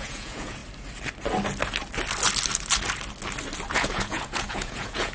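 Rolled diamond-painting canvas being rolled backwards by hand: rustling and crinkling, with a louder run of crisp crackles about two to two and a half seconds in.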